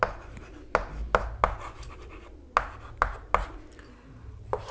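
Chalk writing on a chalkboard: about ten sharp taps of the chalk on the board, irregularly spaced, with short scratchy strokes between them.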